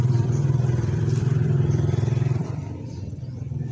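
A motor vehicle's engine running close by with a steady low hum, dropping off abruptly about two and a half seconds in.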